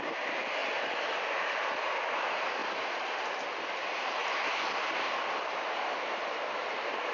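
Airbus A321-112 airliner's CFM56 turbofan engines running at idle thrust as it taxis past, a steady rushing noise that swells slightly about four and a half seconds in.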